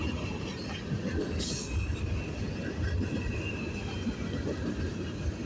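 Freight cars of a passing manifest train rolling by: a steady low rumble of wheels on rail, with a faint high squeal from the wheels and a short hiss a little under two seconds in.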